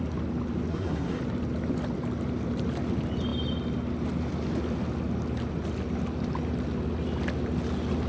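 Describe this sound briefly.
Motorboat under way at a steady speed: the engine runs with an even hum while water rushes along the hull.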